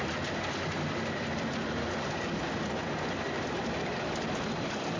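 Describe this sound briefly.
Genox V1500 single-shaft shredder grinding wooden pallets: steady machine noise with dense crackling and splintering of wood.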